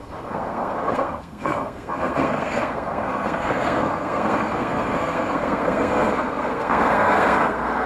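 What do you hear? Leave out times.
Egg mixture frying in oil in a pan on a portable gas canister camping stove: a steady sizzle together with the burner's hiss.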